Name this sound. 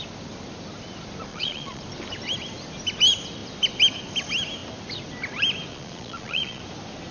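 birds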